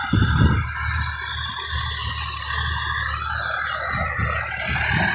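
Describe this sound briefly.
Sonalika DI-50 RX tractor engine running as it pulls a tillage implement through dry soil.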